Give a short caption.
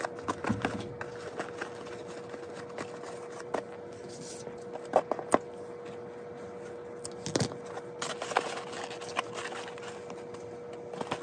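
Jute twine rustling and rubbing against a molded-pulp takeout box as hands tie and tug a bow, with scattered small clicks.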